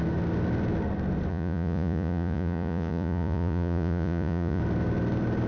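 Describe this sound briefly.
Mercedes-Benz Citaro city bus diesel engine running steadily.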